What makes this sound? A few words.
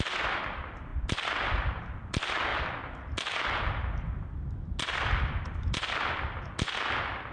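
pistol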